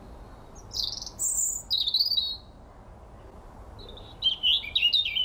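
A small songbird singing two short phrases of quick, high notes, a second or so apart.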